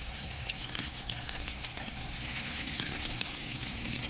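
Mutton snapper fillets frying in avocado oil in a pan: a steady sizzle with small crackling pops, the fillets freshly flipped and browning.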